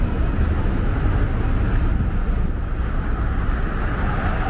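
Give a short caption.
City street traffic.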